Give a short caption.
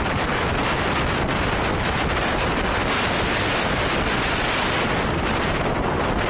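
Steady, loud wind noise buffeting a motorcycle-mounted camera's microphone at road speed, mixed with the running of the Yamaha XT600E's single-cylinder engine at a steady cruise.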